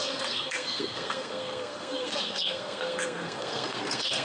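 Outdoor birdsong: small birds chirping, over a run of short, low notes that repeat several times a second. There is one sharp click a little under a second in.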